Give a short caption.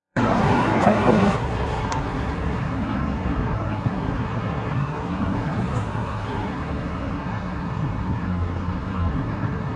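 City street traffic noise: a steady wash of passing cars on the road.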